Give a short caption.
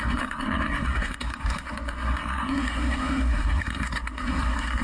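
Wind buffeting a GoPro's microphone on a downhill mountain bike ridden at speed, with the knobby tyres crunching over loose gravel and the bike knocking and rattling over bumps.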